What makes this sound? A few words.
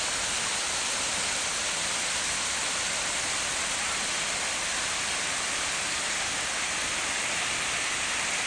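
waterfall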